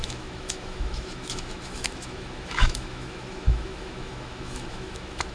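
Trading cards and their plastic sleeves being handled on a table: light clicks and rustles, with two dull knocks about two and a half and three and a half seconds in, over a faint steady low hum.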